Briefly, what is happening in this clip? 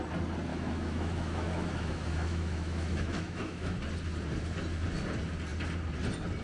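Hyundai Robex 290LC-9 crawler excavator's diesel engine running steadily with a deep hum, with scattered sharp knocks and clanks of metal and rubble.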